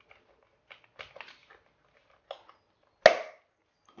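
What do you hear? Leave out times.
Plastic shell of a Babyliss hair dryer being prised apart with a screwdriver: scattered clicks and cracks of plastic.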